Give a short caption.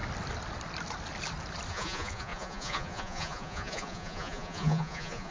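Canoe moving down a river, water washing and trickling along the hull as it is paddled, with three sharp knocks.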